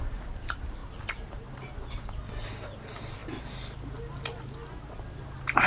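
Close-up sounds of a person eating rice by hand: faint scattered mouth clicks and soft smacks, and a louder short smack near the end as a handful of rice goes into the mouth, over a steady low hum.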